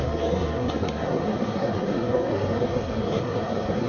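Steady mechanical hum, like a room fan or air conditioner, with a deeper drone underneath that drops away about a second in. A few faint short squeaks of a marker writing on a whiteboard.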